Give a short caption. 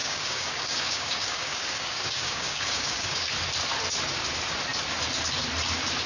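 Steady rain falling, an even hiss with many close, distinct drops ticking sharply through it.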